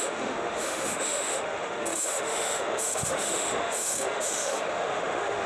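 About six short rubbing sounds over a steady hiss, stopping about four and a half seconds in.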